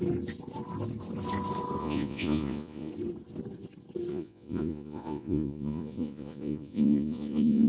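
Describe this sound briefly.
A house cat vocalising in low tones.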